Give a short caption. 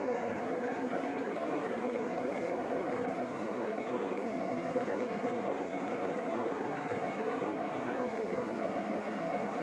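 Heavy earthmoving machine's diesel engine running hard at high throttle, with a whine whose pitch drifts slowly up and down as the load changes.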